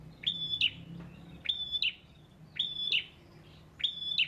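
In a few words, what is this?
prenjak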